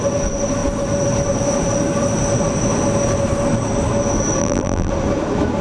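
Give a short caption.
Rhaetian Railway narrow-gauge train running into a station, the wheels squealing on the rails over steady running noise.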